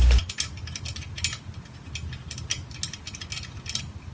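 A ratchet wrench clicking in short, uneven runs while driving the crash-bar mounting bolts, starting about half a second in.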